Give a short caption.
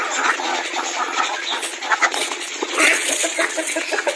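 Flock of domestic ducks quacking, many short calls overlapping.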